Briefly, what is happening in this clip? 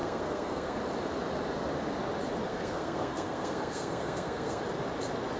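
Steady low rushing noise of a fast-flowing river current over rocks.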